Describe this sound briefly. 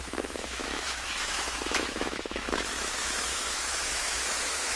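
Cross-country skis sliding over firm, crusted spring snow: a steady hissing scrape with scattered crackles and clicks.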